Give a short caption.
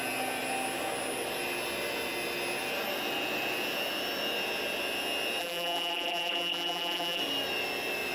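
Ostba electric deli slicer running with a steady high whine as its spinning circular blade slices roast beef.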